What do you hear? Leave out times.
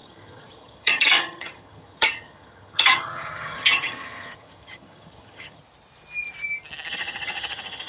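Zwartbles sheep bleating, about seven separate bleats of different pitch, some deep and some higher, each with a wavering quaver.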